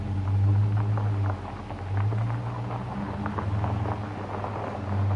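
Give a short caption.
Dodge Challenger R/T's Hemi V8 pulling away on a gravel road, its exhaust swelling and easing in about four surges as it accelerates, with gravel crackling under the tyres.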